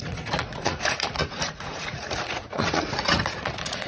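Paper planner pages rustling as they are worked onto a metal spiral coil by hand, with an irregular run of small clicks and ticks as the punched holes catch on the rings.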